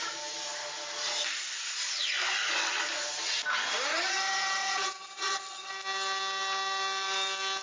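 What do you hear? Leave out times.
Ryobi sliding miter saw whining up and down in pitch as it cuts boards.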